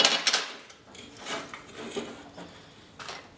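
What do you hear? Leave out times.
Steel bar stock and locking pliers being handled and clamped on a steel plate.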